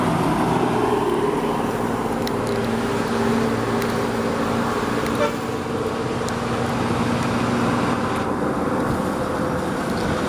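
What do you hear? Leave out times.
A steady, loud engine-like drone with a few held tones as a string of toy dump trucks moves across sand.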